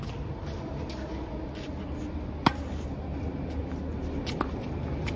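A tennis ball struck by a racket with a single sharp pop about halfway through, and a fainter hit near the end, over a steady low rumble.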